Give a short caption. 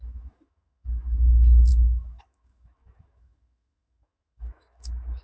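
Close-miked eating sounds: chewing and wet mouth sounds of chicken curry and rice eaten by hand, held right up to a microphone. They come in separate bursts with pauses between them, each with a deep rumble and small sharp clicks.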